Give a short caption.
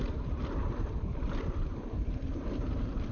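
Mountain bike riding fast along a dirt singletrack: a steady rush of wind over the camera microphone, with tyre noise and frequent short rattles and knocks from the bike over bumps.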